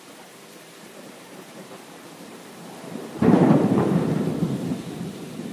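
Steady rain hiss that grows gradually louder, then a sudden clap of thunder about three seconds in, rumbling away slowly.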